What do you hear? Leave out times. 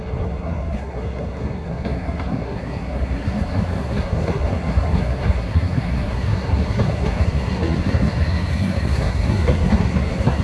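Harz narrow-gauge steam train departing behind a 'Harzbulle' 2-10-2T tank locomotive. The coach wheels rumble and clatter over the rails, growing louder as the coaches pass close and easing off as the train draws away.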